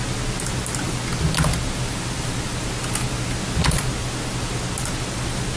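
Scattered clicks of a computer keyboard and mouse: a handful of separate sharp taps, the loudest about a second and a half and three and a half seconds in, over a steady low electrical hum.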